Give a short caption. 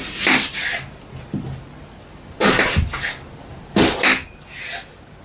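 Kitchen knife slicing through a peeled onion and striking a wooden cutting board. The cuts come in about six short crunchy bursts with brief pauses between them as the onion is diced.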